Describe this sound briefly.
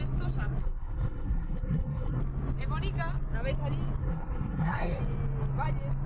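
Steady low engine and road drone inside a small car's cabin at motorway speed, with two women's voices over it throughout.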